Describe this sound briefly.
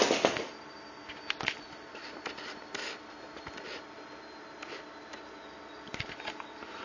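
Steady hum of a running projector's cooling fan.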